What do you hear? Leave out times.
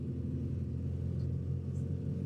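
A motor vehicle's engine running under way, its pitch rising and falling several times as the speed and gears change.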